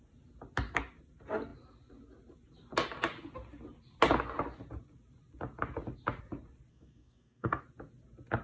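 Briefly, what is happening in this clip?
Silicone pop-it bubble fidget toy being popped by fingers.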